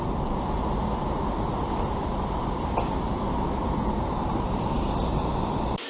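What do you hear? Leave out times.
Steady rush of the river flowing past a dam spillway, a heavy, even low roar with no distinct events.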